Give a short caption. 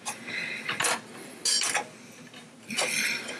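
Metal hand tools clicking, clinking and scraping against an AR-15 free-float rail as a hex key tightens the rail's set screw and a wrench tightens the screwed-on band against the rail: an irregular run of sharp metallic clicks and clatters.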